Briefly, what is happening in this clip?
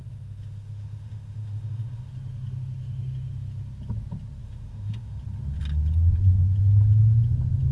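Car engine idling, heard from inside the cabin.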